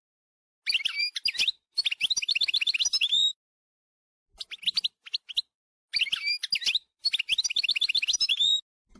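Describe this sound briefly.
European goldfinch singing: a run of fast, high twittering phrases with quick trills, broken by short pauses.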